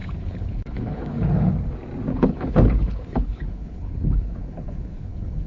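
Wind buffeting the microphone and water sloshing around a kayak as a crab hoop net is hauled up by its rope hand over hand. There are a few short, sharp sounds about two and a half seconds in.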